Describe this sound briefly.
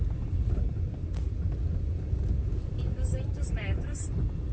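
Steady low rumble of a car driving slowly, heard from inside the cabin.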